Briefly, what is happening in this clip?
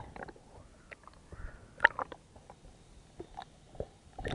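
Muffled underwater sound picked up by a submerged camera: scattered knocks and clicks over a faint steady hum.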